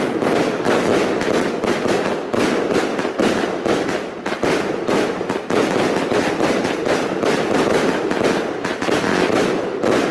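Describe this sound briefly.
Funke Corolla-Blue Z-1 56-shot fan-shaped firework battery firing: a rapid, dense string of launch reports and bursts with crackle.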